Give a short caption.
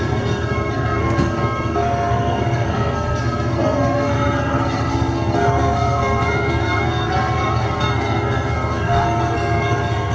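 Russian Orthodox church bells ringing.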